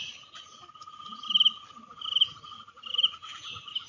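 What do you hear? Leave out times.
Insects and birds chirping outdoors.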